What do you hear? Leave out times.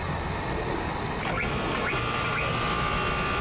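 MBU scroll air compressor from an electric train running.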